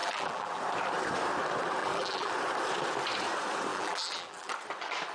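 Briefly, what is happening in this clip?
Skateboard wheels rolling steadily over a concrete skatepark, with scattered clacks of the board.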